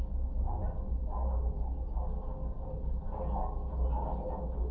Pakalniai, Lithuania, abandoned bridge
abandoned metallic bridge construction on the lake: it surely remembers soviet times when there was recreation base...a pair of contact mics and geophone on it.
Utenos rajono savivaldybė, Utenos apskritis, Lietuva, June 2020